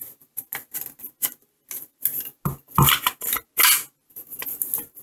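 Polymer Slide Fire stock being worked onto an AR-15 rifle's buffer tube: a string of light plastic clicks and scrapes, with two louder knocks about two and a half and three and a half seconds in.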